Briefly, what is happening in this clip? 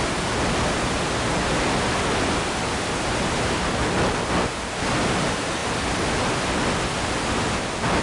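Steady loud rush of wind over the onboard camera microphone of a Multiplex EasyStar 2 RC plane in flight, with a faint steady hum from its electric pusher motor underneath.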